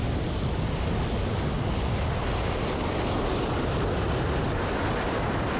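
Surf breaking and washing over the rocks of the shoreline, with wind buffeting the microphone: a steady rushing noise heavy in the low end.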